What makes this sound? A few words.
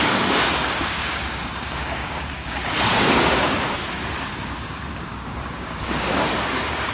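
sea waves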